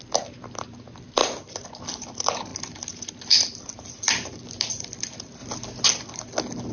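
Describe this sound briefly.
A cockatoo cracking in-shell pine nuts with its beak: irregular sharp cracks and crunches of splitting shell.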